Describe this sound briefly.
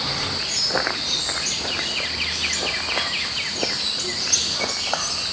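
Outdoor park ambience: birds chirping and trilling on and off over a steady, high-pitched insect buzz, with a faint low rumble underneath.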